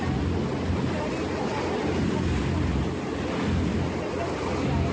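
Motorboat running at speed: a steady engine drone under the rushing of its churning wake, with wind on the microphone.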